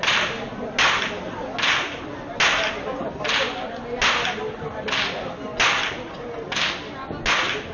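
A bullwhip cracked over and over in a steady rhythm: about eleven sharp cracks, a little under a second apart, over the low murmur of a crowd.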